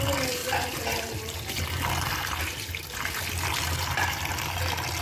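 Kitchen tap running a steady stream of water onto raw cut potato strips in a stainless steel colander in a steel sink, rinsing the fries so they come out crispy.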